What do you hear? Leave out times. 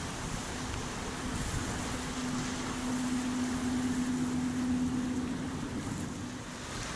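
Whitewater rapids rushing and splashing around a kayak, close to the microphone.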